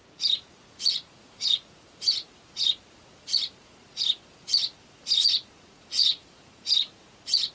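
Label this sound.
house sparrow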